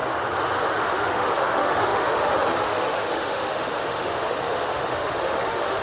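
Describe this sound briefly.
Jet engines of a Boeing 737-800 airliner (CFM56 turbofans) running as it taxis and turns on the ground. The steady engine noise grows louder.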